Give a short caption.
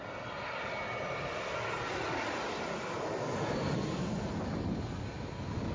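Jet airliner on landing approach passing low overhead. Its engine noise swells to a peak and falls in pitch as it goes by.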